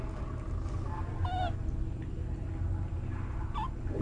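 Very young kitten mewing: a short wavering mew about one and a half seconds in and a briefer, higher mew near the end, over a low steady hum.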